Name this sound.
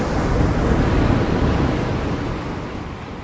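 ocean waves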